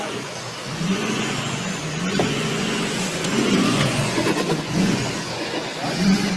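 Off-road pickup truck's engine revving hard again and again, its pitch rising and falling, as the truck climbs a steep dirt bank with its wheels spinning and throwing dirt. A couple of sharp knocks come about two and a half and four and a half seconds in.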